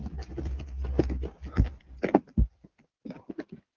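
Cardboard shipping box being handled and rummaged through: rustling and scraping with a low rumble, several sharp knocks, then a run of small quick clicks near the end.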